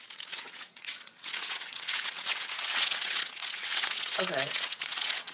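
Clear plastic packaging sleeves crinkling as several packaged bracelets are handled and gathered together, lighter at first and dense from about a second in.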